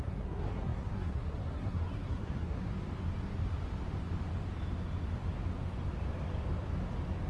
Fuqian Rd., Miaoli City - Next to the tracks
The train runs through, Next to the tracks, Bird sound, Traffic sound
Zoom H2n MS+XY +Spatial audio
Miaoli City, Miaoli County, Taiwan, 22 March 2017